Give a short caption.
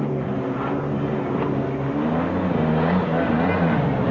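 Jet ski engine running at speed over the hiss of water spray.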